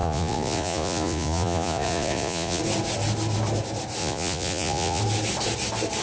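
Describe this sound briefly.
Pencil scratching on paper in quick back-and-forth shading strokes, a continuous rubbing.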